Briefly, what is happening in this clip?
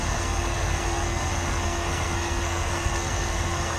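Rooftop HVAC plant running: a steady rushing air noise with low rumble and one constant humming tone.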